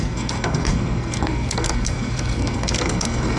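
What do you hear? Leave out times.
Hail and rain coming down, with irregular sharp clicks of hailstones striking hard surfaces over a steady hiss of rain. The hailstones are pea-sized.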